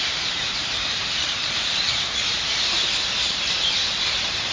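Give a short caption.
A large flock of rose-ringed parakeets calling all at once: a dense, unbroken chorus of high-pitched screeches, with louder single squawks standing out now and then.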